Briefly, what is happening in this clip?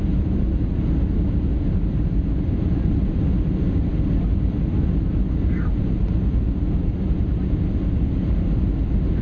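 Steady low roar of a Boeing 737's jet engines and rushing airflow heard inside the passenger cabin during the descent toward landing.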